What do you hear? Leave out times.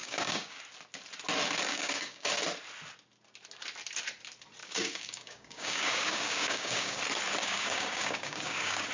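Plastic bubble wrap crinkling and rustling as it is handled and pulled away from a boxed 3D printer, in irregular bursts.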